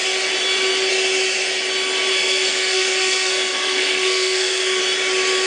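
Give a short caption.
Dirt Devil AccuCharge cordless hand vacuum running with a steady whine and a rush of air as it sucks caraway seeds off carpet.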